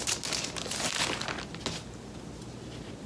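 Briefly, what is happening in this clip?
Crinkling of vinyl record albums' plastic outer sleeves as LPs are handled and swapped.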